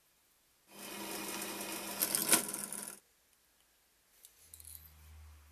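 A small electric tool motor runs for about two seconds, with a sharp click near the end; a low hum then swells and fades near the end.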